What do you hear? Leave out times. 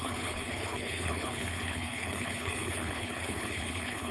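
Honda TRX450ER quad's single-cylinder four-stroke engine running while under way, over a steady hiss of wind and tyres on gravel.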